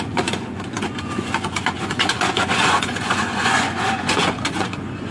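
A cardboard box and its plastic inner tray being handled and opened: irregular small clicks, taps and scrapes as the black plastic tray slides out of the box.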